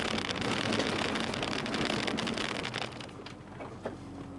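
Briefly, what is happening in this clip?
Car heard from inside the cabin driving across a grass field.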